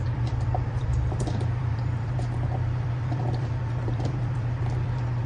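Steady low hum under a few faint soft taps as blueberries are spooned off a plate into thick pancake batter in a blender jug.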